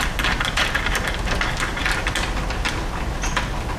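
Quick, irregular small metal clicks and ticks from a wrench backing out the bolts of the reinforcing bars on a Toyota Prius hybrid battery pack.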